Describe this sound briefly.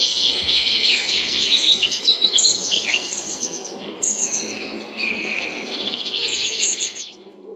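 Songbirds singing, many chirping and trilling songs overlapping densely.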